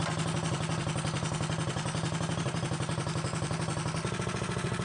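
Tillotson 212 single-cylinder four-stroke engine running steadily just after being pull-started, its firing pulses even, as it warms up. Its note shifts slightly about four seconds in.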